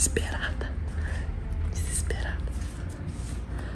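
A man whispering close to the microphone in short hushed phrases.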